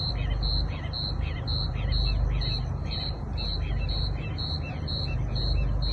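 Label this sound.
cricket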